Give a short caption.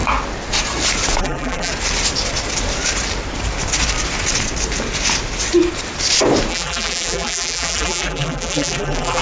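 Soft, irregular rustling and small taps of gloved hands lifting, folding and laying strips of raw pie dough into a woven lattice over an aluminium mold, with a few sharper ticks now and then.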